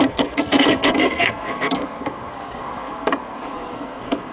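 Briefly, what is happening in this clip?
Handling noise from a wooden wind-up gramophone case: irregular knocks, clicks and rubbing.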